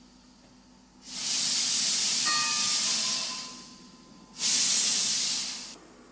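Narrow-gauge steam locomotive blowing steam from its cylinder drain cocks: two loud hisses, the first about two and a half seconds long starting half a second in, the second shorter and cut off sharply, over a steady low hum.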